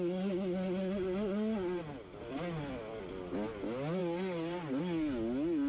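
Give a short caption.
1985 Honda CR125's single-cylinder two-stroke engine at race pace.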